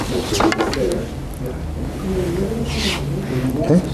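Indistinct voices of people talking in a large practice hall, over a steady low hum, with a couple of light clicks under a second in.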